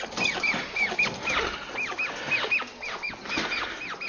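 Caged Japanese quail chirping, several birds at once: a quick run of short, high, down-curving notes, about four or five a second, with light rustling among them.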